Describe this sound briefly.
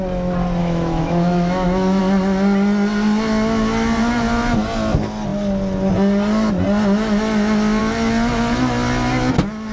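Renault Clio Williams rally car's four-cylinder engine heard from inside the cabin, revving hard at stage pace, its note rising and falling as the car accelerates and slows. The note breaks off briefly several times at gear changes.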